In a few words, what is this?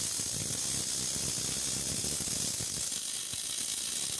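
welding arc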